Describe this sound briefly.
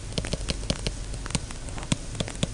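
Stylus tapping and scratching on a tablet screen during handwriting.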